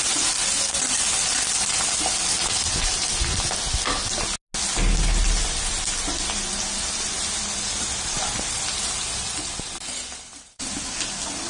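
Chopped onions frying in mustard oil in a metal kadai, sizzling with many small pops, while a spatula stirs them. The sizzle drops out briefly about four and a half seconds in, with a low thump just after, and fades out again near the end before coming back.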